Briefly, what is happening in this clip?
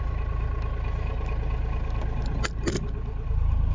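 An engine idling steadily: a low rumble under an even, pulsing hum.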